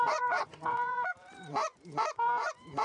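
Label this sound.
goose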